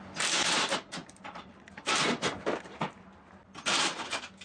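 Cordless drill with a 12 mm socket running in three short bursts of about half a second each, backing out the seat-back bolts on a Yamaha golf cart.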